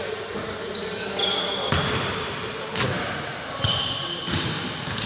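A basketball bouncing on a hardwood gym court, about once a second, with short high sneaker squeaks in between and players' voices in the background.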